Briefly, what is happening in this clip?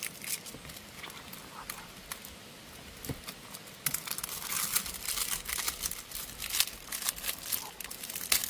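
Clear plastic shrink-wrap being peeled and torn off a cardboard box, crinkling and crackling in irregular bursts.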